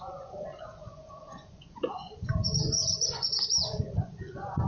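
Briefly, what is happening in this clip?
A bird chirping faintly.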